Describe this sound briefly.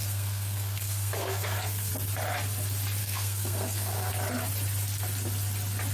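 Finely chopped red onions dropping into hot ghee and butter in an iron karahi and sizzling.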